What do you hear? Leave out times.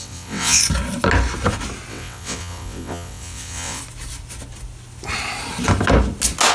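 A glued-up ring of wooden bowl segments being handled on a laminate worktop: wood scraping and rubbing on the board in two stretches.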